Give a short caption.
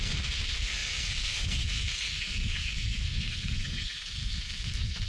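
Rabbit pieces frying in a skillet, a steady sizzle with scattered clicks and scrapes of a spatula against the pans and a low rumble underneath.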